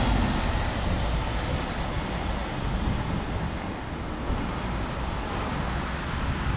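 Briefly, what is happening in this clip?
Steady vehicle noise, heaviest in the low rumble, with wind on the microphone.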